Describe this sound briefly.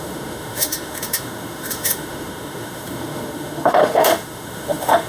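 Small fly-tying scissors snipping the acrylic wool at the head of a streamer fly: a scattering of short, sharp clicks.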